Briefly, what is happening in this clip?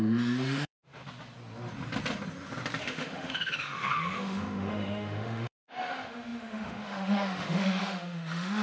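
Rally car engines revving up and down as the cars brake and accelerate through a tight hairpin, one of them a Subaru Impreza WRX STI.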